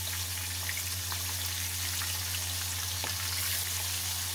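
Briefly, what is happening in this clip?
Short mackerel frying in hot oil in a pan: a steady sizzle with many small scattered crackles and pops of spitting oil, over a steady low hum.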